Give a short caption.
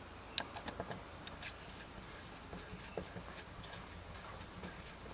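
Small sharp clicks and ticks of a screwdriver turning the terminal screws on a GEC 64D telephone extension bell set's terminal strip.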